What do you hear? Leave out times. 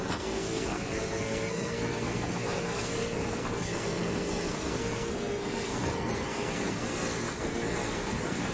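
Small motorboat's engine droning steadily under way, with wind buffeting the microphone and water rushing past the hull.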